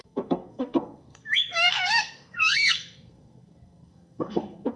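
Indian ringneck parakeet calling: quick falling chirps, then two warbling whistles about one and a half and two and a half seconds in, then a run of five short chirps near the end.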